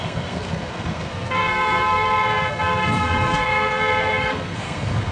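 Busy street ambience: a steady low traffic rumble, with a car horn held for about three seconds starting about one and a half seconds in.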